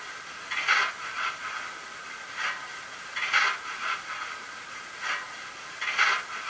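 Sound decoder of a Brawa model PKP Pt31 steam locomotive playing standing-still steam sounds through its small speaker: a repeating rhythm of hisses, a louder double hiss about every two and a half seconds with a smaller single hiss between.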